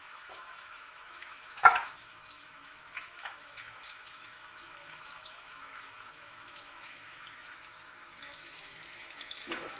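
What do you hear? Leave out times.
Sliced onions sizzling and crackling in hot oil as they fry to light brown and are stirred in a metal pot.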